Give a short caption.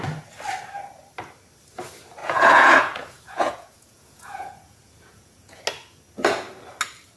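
Metal ladle stirring thick batter in a plastic basin, with irregular clicks and knocks against the bowl as the batter is poured in and sliced bananas are added.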